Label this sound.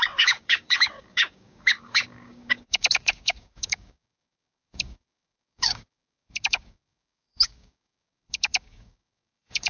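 mouse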